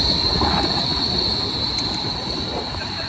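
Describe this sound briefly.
Bombardier Flexity tram passing close on street track, its low rumble fading as it moves off. A steady high squeal from the wheels on the track runs over it.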